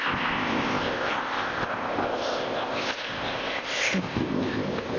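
Ice hockey goalie's skate blades and leg pads scraping and sliding across the ice during butterfly slides and pushes, with a few short knocks.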